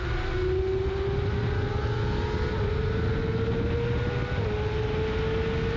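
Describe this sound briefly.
Sportbike engine running at sustained high revs under a heavy rush of wind and road noise, heard on board at racing speed.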